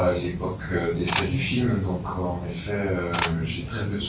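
A person speaking, with two sharp clicks, one about a second in and one near the end.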